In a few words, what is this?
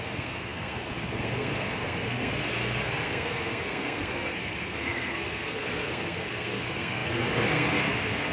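background noise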